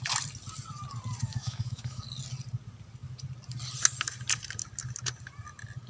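Sharp clicks and rustles from handling a fishing float and line, loudest about three and a half seconds in, over a steady low hum.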